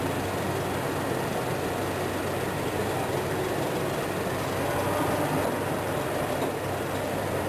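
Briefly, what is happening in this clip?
Steady background din of a busy exhibition hall, an even noisy roar with a faint low hum underneath and no distinct events.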